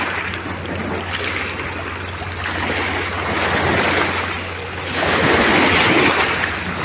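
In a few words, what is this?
sea waves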